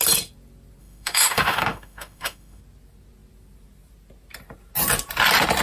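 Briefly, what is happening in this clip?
A hand-held glass cutter scoring sheet glass along a straight edge: a few short, scratchy hisses.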